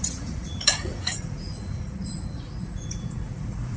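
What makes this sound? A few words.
spoon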